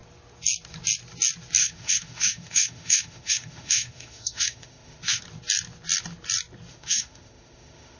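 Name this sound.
hand tool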